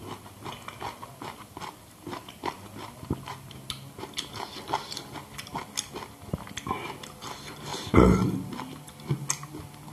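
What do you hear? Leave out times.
A person eating with a metal spoon: the spoon scrapes and clinks on a banana leaf and a small steel plate, with chewing of juicy citrus pulp close to the microphone.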